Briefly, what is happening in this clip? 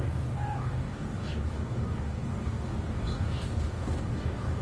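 Steady low background rumble with a few faint, short bird chirps scattered through it.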